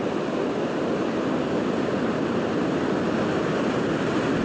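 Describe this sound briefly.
Heavy surf from large hurricane swells breaking and washing up a beach.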